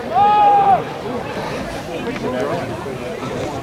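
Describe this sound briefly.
Shouting voices at a soccer game: a few short calls.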